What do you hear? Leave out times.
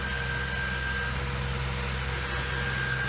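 Engine of a tracked utility trencher running steadily, with a steady high whine over its drone.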